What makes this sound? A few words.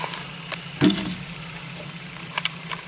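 knock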